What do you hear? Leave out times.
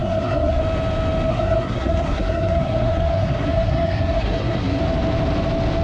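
Motors and propellers of a Roma F4 LR FPV quadcopter whining at a steady cruise, with wind rushing past the onboard camera.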